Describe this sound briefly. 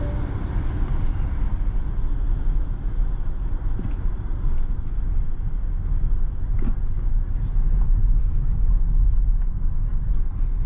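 Tyres rumbling over cobblestones, heard inside the cabin of a 2022 Peugeot e-2008 electric SUV.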